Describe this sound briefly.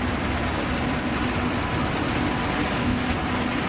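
CC 201 diesel-electric locomotive running through the station with its passenger train: a steady engine drone over heavy rumble.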